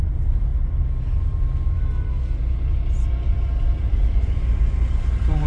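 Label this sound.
car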